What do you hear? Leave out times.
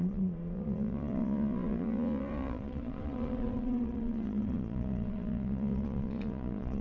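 Toyota Corolla Sportivo's 2ZZ-GE 1.8-litre four-cylinder with VVTL-i and a muffler-deleted exhaust, heard from inside the cabin under hard acceleration.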